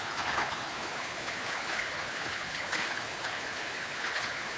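Steady storm rain falling on concrete and walls, with a few sharp taps standing out.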